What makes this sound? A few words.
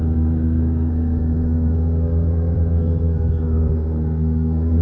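motorcycle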